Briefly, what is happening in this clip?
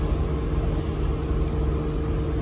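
Inside an Isuzu Erga city bus, its diesel engine running steadily with road rumble.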